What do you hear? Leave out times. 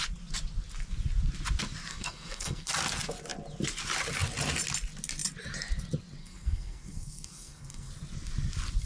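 Aluminium cooking pots and a pressure-cooker lid clinking, knocking and scraping as they are handled beside an open wood fire.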